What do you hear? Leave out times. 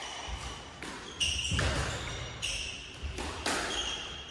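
Squash rally: the ball cracking off rackets and the court walls at irregular intervals, with short high squeaks of shoes on the wooden court floor.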